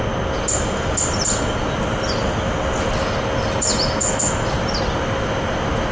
M. K. Čiurlionio g., Kaunas, Lithuania - Train station - near a train getting ready to leave
Long recording of a train station atmosphere. The train is getting ready to leave, periodically producing various sounds. A few people go by, entering or exiting the train. At the end, an old man takes a phone call near the recorder. Recorded with ZOOM H5.